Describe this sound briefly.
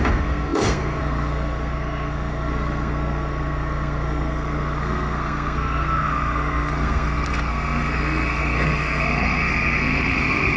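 Tokyu 2020 series electric train at a station stop.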